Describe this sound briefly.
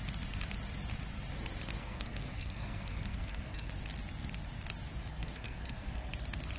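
Stick-and-branch wood fire in a steel fire ring crackling.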